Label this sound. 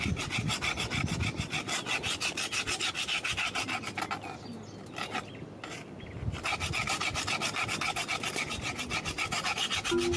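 stick scraping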